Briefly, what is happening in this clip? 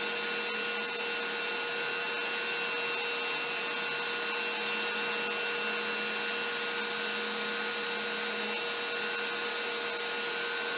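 Trim router on a LowRider v3 CNC running steadily at its lowest speed dial setting, a single-flute upcut bit cutting MDF, together with the dust-collection vacuum drawing through the hose. A steady whine with several fixed pitches over an even rushing noise.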